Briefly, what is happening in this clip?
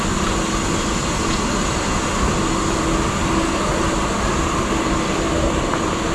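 Steady city street ambience: a continuous low rumble with a few faint steady tones above it.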